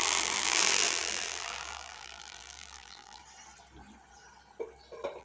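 Hot water poured from a steel bowl into a pressure cooker onto hot fried chicken, potatoes and masala, a splashing, sizzling rush that is loudest at first and dies away over two or three seconds. A few light metal clicks near the end.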